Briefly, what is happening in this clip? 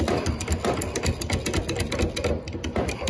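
Hand-pumped hydraulic crimping tool being pumped, a run of irregular clicks and clacks with a few louder knocks, as its die presses another pass onto a tin-plated copper 1/0 eyelet terminal to flatten a high spot.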